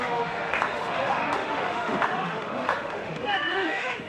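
Scattered shouts and calls from players and a small crowd at a football match, with a few sharp knocks among them.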